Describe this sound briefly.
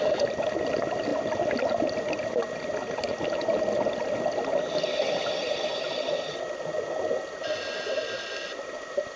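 Scuba regulator heard underwater: long bubbling gurgles of exhaled air, with a few short high hisses between them.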